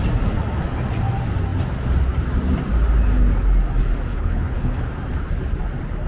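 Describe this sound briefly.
City street traffic.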